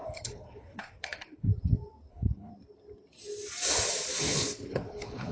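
R134a refrigerant gas hissing out of the charging hose at the gauge manifold fitting as the hose is purged of air. The hiss starts a little over three seconds in, lasts about a second and a half and then fades, after a few faint clicks of tool handling.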